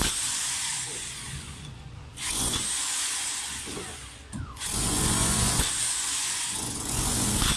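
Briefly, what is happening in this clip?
Ingco electric demolition hammer chiselling concrete around steel rebar.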